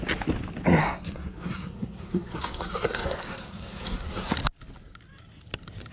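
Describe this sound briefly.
Water splashing and sloshing beside a small boat as a hooked bass is fought close in.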